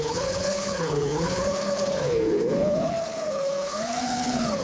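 Brushless motors and propellers of a 5-inch FPV freestyle quadcopter whining, heard from the onboard camera. The pitch rises and falls repeatedly as the throttle changes through the flight.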